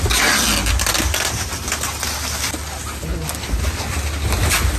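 Packaging being handled: a short burst of rustling about a third of a second in, then scattered light knocks and clicks over a low rumble.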